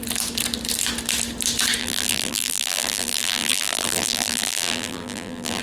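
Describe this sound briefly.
Foil wrapper of a Pokémon trading-card booster pack crinkling and tearing as it is ripped open by hand.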